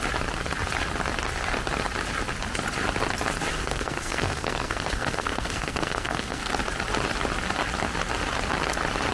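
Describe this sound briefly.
Steady rain falling and pattering on surfaces.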